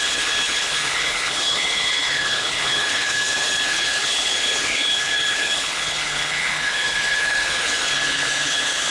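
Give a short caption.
Lupe Pure cordless stick vacuum running steadily, a high motor whine over rushing air, as its floor head is pushed back and forth over wiry carpet picking up porridge oats and cornflakes.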